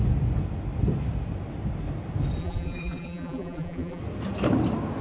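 New York subway train slowing into a station: the rumble of the wheels fades, with a few faint high wheel squeals about two and a half seconds in. Near the end there is a short, loud burst of noise as the train comes almost to a stop.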